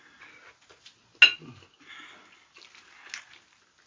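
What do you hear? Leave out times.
Eating noises of noodles being slurped and chewed, with light clicks of chopsticks against the pan.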